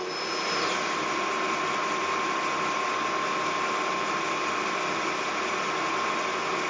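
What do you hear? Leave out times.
Vertical milling machine running.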